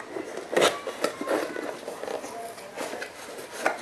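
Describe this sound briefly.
A cardboard shipping box being opened by hand: packing tape slit and the flaps pulled back, giving faint scattered scrapes, taps and rustles of cardboard.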